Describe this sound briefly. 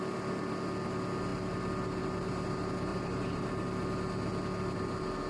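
An engine running steadily.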